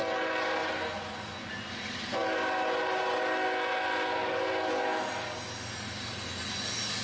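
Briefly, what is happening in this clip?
A freight train passing close by: the lead Canadian Pacific GE ES44AC locomotive sounds its horn in a series of blasts.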